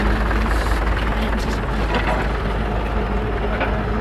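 Diesel engines of a Komatsu excavator and a tractor running steadily, with a few short knocks.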